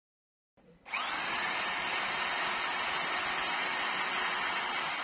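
INGCO 1500 W corded rotary hammer drill in rotary-only mode, with hammering off, boring into a rock. It spins up with a rising whine about a second in, runs steadily under load, and winds down with a falling whine at the end.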